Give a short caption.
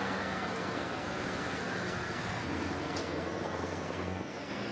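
Scania V8 diesel truck engines running, the engine note shifting in pitch a couple of times.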